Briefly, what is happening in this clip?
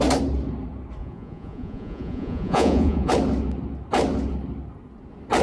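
Hi-Point CF380 .380 pistol firing about eight unevenly spaced shots on an indoor range, each with a short echo.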